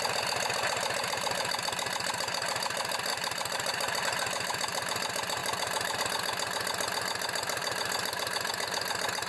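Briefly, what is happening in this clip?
Mazda CT's 1147 cc air-cooled V-twin engine running steadily on a stand, with a fast, even mechanical ticking over its exhaust beat.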